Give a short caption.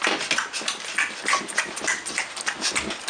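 A person making open-mouthed chewing noises.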